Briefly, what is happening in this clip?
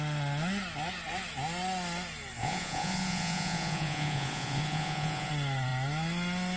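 Two-stroke chainsaw cutting into the trunk of a large spruce, its engine at high revs and bogging down again and again as the chain bites.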